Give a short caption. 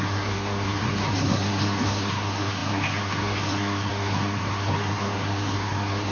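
Sliced onions and spices frying in a metal pan: a steady sizzle and bubbling with scattered small crackles, over a steady low hum.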